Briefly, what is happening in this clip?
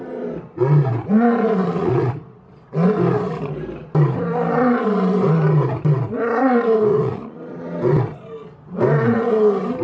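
Lion roaring.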